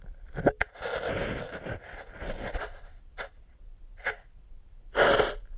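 Handling noise of a camera in a waterproof housing held underwater in a tide pool: two sharp knocks just under half a second in, then a wash of water noise and several short swishes as the housing moves through the water and brushes the rocks.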